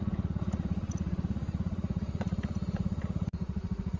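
Motorcycle engine idling at a standstill: a steady, evenly pulsing low beat, with a brief break about three and a half seconds in.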